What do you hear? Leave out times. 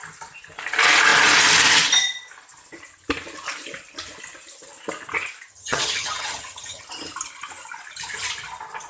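Tap water runs faintly into a plastic basin.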